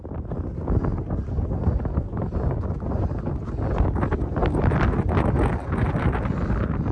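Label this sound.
wind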